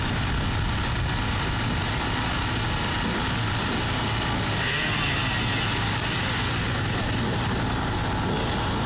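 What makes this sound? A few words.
motorcycle engine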